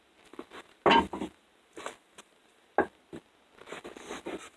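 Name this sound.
batoning knife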